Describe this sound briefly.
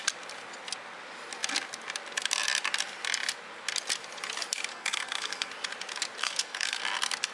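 Hard plastic parts of a Robots in Disguise Optimus Prime transforming toy clicking and scraping as its arm and joints are moved by hand.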